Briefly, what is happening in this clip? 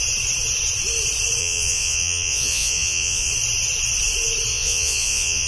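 Steady high-pitched trilling of crickets, unbroken throughout, with a faint wavering low tone beneath.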